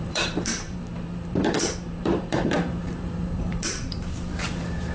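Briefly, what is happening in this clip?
Irregular sharp clicks and taps of steel pliers gripping and pulling small nails from an accordion's case, metal clicking on metal and wood.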